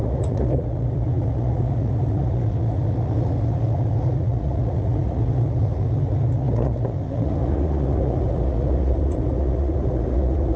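Boat motor running steadily over the rush of water, its hum dropping lower about six and a half seconds in.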